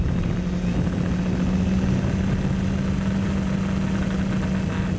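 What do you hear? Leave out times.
Drone's propellers and motors whirring steadily in flight, heard from its onboard camera.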